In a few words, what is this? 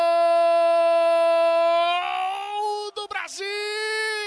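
commentator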